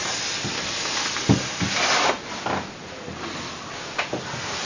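Handling noise and footsteps: a rustling hiss that cuts off suddenly about two seconds in, with a few soft thumps on a wooden floor and a couple of light knocks.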